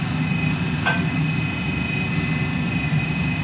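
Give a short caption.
Radio-controlled wheel loader's electric motors running with a steady whine and hum while the lift arms raise the bucket.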